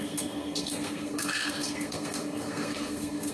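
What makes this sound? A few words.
spoon and pot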